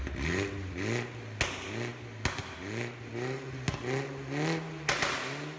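Mini Cooper S F56's turbocharged four-cylinder, through an Armytrix decat downpipe and valvetronic exhaust, revved in a string of quick blips, about one to two a second. Loud, with sharp pops and bangs from the exhaust on the overrun between some of the blips.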